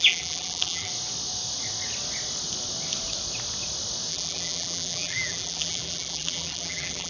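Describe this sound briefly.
Songbirds calling around feeders: several short, fast trills and small rising chirps scattered through the clip.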